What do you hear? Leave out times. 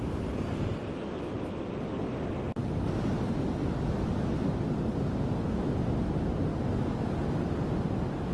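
Ocean surf: a steady rush of breaking waves and whitewater.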